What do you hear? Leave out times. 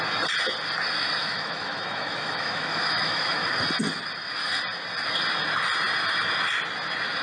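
Steady hiss of a surveillance camera's recorded audio played back through a phone's speaker, with scattered faint clicks and knocks.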